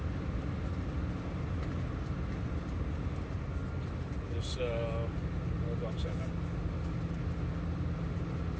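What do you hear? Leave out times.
Steady low rumble of a car's engine and tyres at motorway speed, heard from inside the cabin.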